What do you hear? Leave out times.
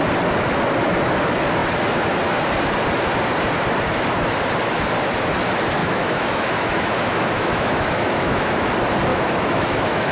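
Long strings of red Chinese firecrackers going off on pavement: a loud, unbroken rapid-fire crackle of bangs so dense the individual pops run together.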